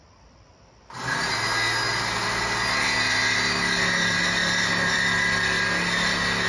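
Reciprocating saw (Sawzall) with a 12-inch blade cutting through a 3-inch exhaust pipe. It starts suddenly about a second in, and the motor runs steadily under a rasping cut.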